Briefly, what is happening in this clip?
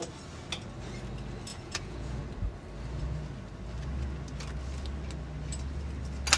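An engine running steadily at low pitch.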